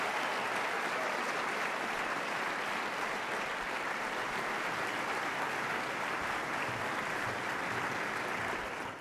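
A large theatre audience applauding steadily, a dense even clatter of many hands, fading out near the end.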